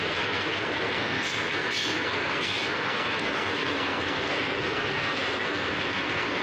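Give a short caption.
Long freight train of open-top steel wagons rolling past close by: a steady, continuous noise of steel wheels running on the rails that holds even throughout.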